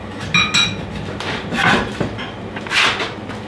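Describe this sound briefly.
Heavy metal swage block being shifted and handled on its stand.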